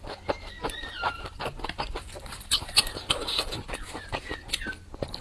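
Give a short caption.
Close-up eating sounds of pan-fried dumplings.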